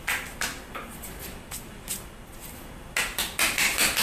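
Hands patting and rubbing together to shake powder into the air: a couple of soft slaps early, then a quick run of about seven sharp pats in the last second and a half.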